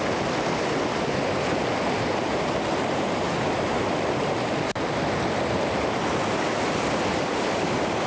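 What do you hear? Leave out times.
River rapids rushing over rocks: steady white-water noise.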